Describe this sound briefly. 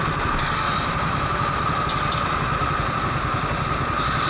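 Suzuki Raider 150 carbureted single-cylinder motorcycle engine idling steadily at a stop, with a steady high whine over the low rumble and a few faint clicks.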